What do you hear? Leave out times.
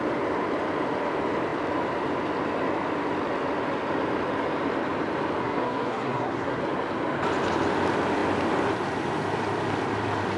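Fountain water splashing and spilling over a stone ledge into a pool.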